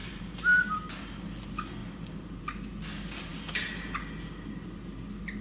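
A short whistled note about a second in, followed at once by a shorter lower one, then a few faint chirps. Just before four seconds in there is a brief noisy rustling burst, the loudest sound here.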